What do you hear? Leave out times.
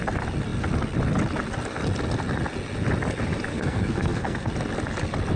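Mountain bike being ridden along a dirt trail: wind buffeting the microphone over the uneven rumble of tyres on the ground, swelling and easing as the ride goes on.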